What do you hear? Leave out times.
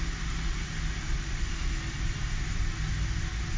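Steady low rumble with an even hiss of background noise.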